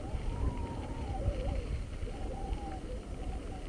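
Wind rumbling on the microphone of a moving bicycle, with a faint wavering tone above it.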